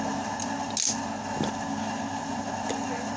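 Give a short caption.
Scattered sharp clicks and taps of small tools and wire being handled on a tiled floor.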